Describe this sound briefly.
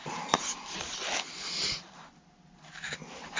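Quarter-inch V-tool cutting lines into a wooden carving: faint, short scraping strokes, several in a row.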